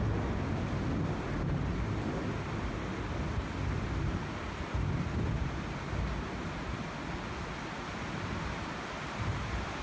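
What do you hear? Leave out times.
Heavy tropical rain pouring steadily.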